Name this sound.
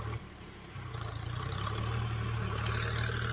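tractor engine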